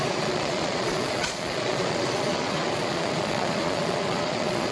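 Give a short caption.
Steady hum and hiss of running machinery.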